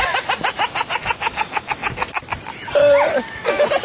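Rapid laughter in short, even pulses, about six or seven a second, broken briefly about three seconds in by a short voiced sound before it picks up again.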